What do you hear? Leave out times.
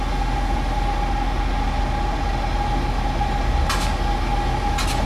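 Two British Rail Class 37 diesel locomotives with English Electric engines running light towards the listener.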